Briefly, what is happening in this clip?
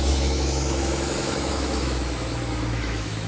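Motor vehicle engine running close by.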